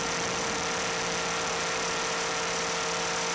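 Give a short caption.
Align T-REX 500 ESP electric RC helicopter in flight, heard from a camera mounted on the airframe: a loud, steady whine from the electric motor and drive over dense rotor noise.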